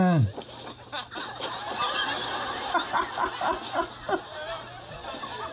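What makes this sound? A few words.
yell and laughter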